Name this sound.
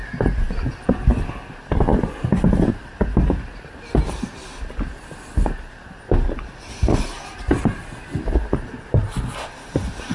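footsteps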